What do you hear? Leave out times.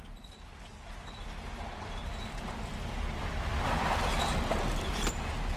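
Truck driving on a rough dirt road, heard from inside the cab.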